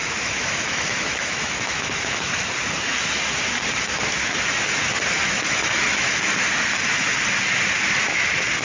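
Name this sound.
rain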